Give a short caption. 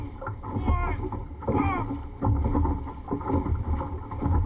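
Dragon boat crew paddling at race pace, about 70 strokes a minute, the paddle blades splashing through the water. Voices call out over the strokes throughout.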